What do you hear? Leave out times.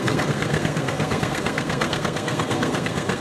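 Unstyled John Deere two-cylinder tractor engine running steadily under load as it pulls a weight sled, its exhaust beat even throughout.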